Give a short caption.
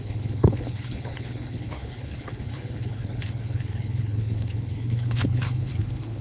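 A steady low hum throughout.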